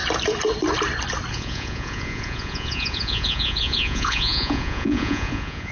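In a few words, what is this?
water tap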